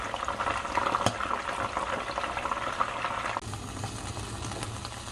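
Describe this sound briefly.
Abalone and garlic cloves deep-frying in hot oil: a dense sizzle and bubbling full of small pops and crackles that grows louder.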